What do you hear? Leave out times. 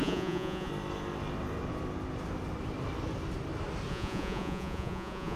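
Road traffic passing close by: a steady low rumble.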